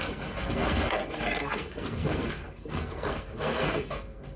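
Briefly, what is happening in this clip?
Irregular clicks and knocks of a metal fork against a ceramic soup bowl and plate.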